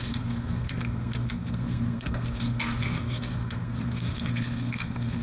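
Flathead screwdriver turning out the brush-holder screws of a starter motor: scattered light metal clicks and small scrapes.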